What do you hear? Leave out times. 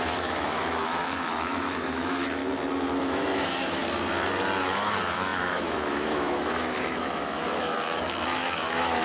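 Several 500 cc kart cross buggies racing, their engines revving up and down continuously, the pitches overlapping and rising and falling.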